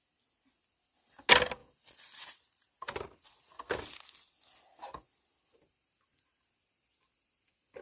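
A handful of knocks and clatters of bamboo being handled, the sharpest and loudest about one and a half seconds in and a small one near the end, over a steady high chirring of insects.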